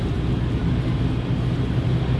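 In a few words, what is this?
car interior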